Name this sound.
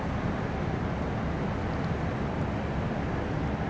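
tugboat engine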